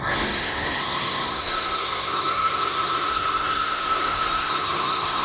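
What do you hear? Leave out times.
FPV quadcopter's motors and propellers whining at a steady high pitch.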